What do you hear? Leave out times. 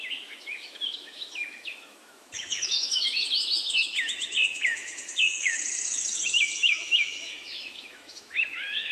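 Several songbirds chirping and singing in overlapping bouts of quick high chirps and trills.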